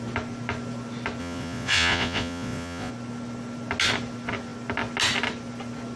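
Sharp clicks and knocks from hands working the front panel of an opened SUNKKO 709AD spot welder while it is switched on. The three loudest come about one and a half, three and a half and five seconds in, with lighter ticks between them.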